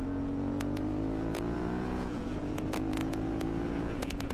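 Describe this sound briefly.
Aprilia Shiver's V-twin engine pulling under way on the road.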